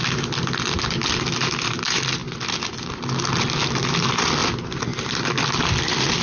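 Clear plastic bag crinkling and rustling in irregular crackles as hands handle it.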